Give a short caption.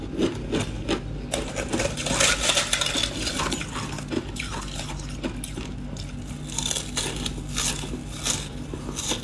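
Thin shards of clear ice being crunched and chewed.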